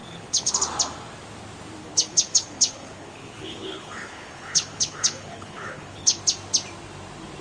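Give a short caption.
Grey-headed canary-flycatcher calling.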